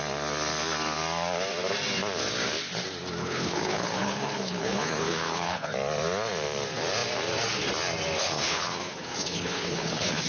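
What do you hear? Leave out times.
Motocross bikes racing on a dirt track, their engines rising and falling in pitch as riders open and close the throttle through corners and jumps. More than one engine is heard at times.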